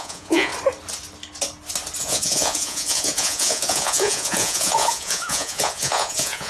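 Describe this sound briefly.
A pug's claws clicking and scrabbling on a hardwood floor as it darts after a laser dot, with a few short whines.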